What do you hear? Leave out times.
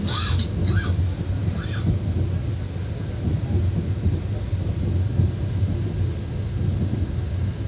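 Steady low rumble of a moving express train's passenger coach running along the track, heard from inside the coach.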